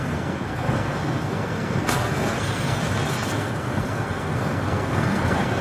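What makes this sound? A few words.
truck horn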